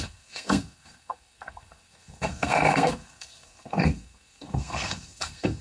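A few sharp knocks with a longer scraping rub about two and a half seconds in, as of objects, probably wood, being handled and set down.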